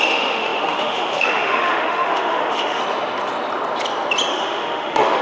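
Tennis balls struck by rackets and bouncing on an indoor hard court during a rally: several sharp pops, each with a brief ringing ping, the loudest near the end, over a steady hum of hall noise.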